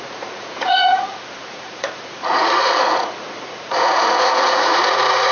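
Kitty coin bank toy: a short meow about half a second in and a click, then its small motor whirs in two spells as the mechanical cat pushes the box lid open and reaches out.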